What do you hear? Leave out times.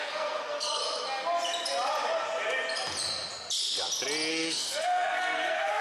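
Basketball bouncing and dribbling on a hardwood court, with players' shoes and voices on the court, echoing in a large, mostly empty indoor arena.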